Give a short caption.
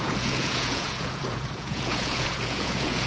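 Wind gusting over the microphone in an uneven hiss, with a steady low hum of a boat motor out on the lake underneath.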